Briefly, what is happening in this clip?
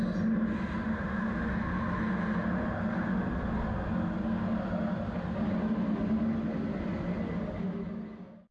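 Launched roller coaster ride heard from the front seat: a loud, steady rumble of the train running on its track, with rushing air.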